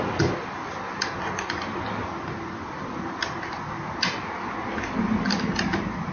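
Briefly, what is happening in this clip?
Allen key clicking against the screws and metal of a small CNC mill's head as they are undone.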